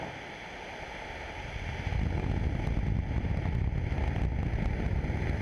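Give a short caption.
Atlas V rocket's RD-180 first-stage engine at liftoff. It starts as a low rumble with a sharp bang.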